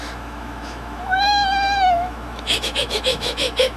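A house cat meowing: one long drawn-out meow about a second in, followed near the end by a quick run of short clicks.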